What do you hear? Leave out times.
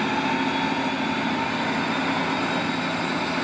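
Gas turbine of a Boeing Jetfoil 929-115 hydrofoil ferry starting up.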